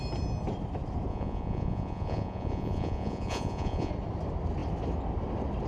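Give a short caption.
GE diesel-electric locomotives, a U23B and a B23-7 with 12-cylinder FDL engines, running at low speed.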